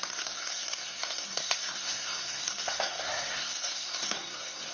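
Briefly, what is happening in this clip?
Whole small onions (shallots) sizzling in hot oil in an aluminium pot: a steady frying hiss with scattered crackles and pops.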